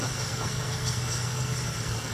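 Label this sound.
engine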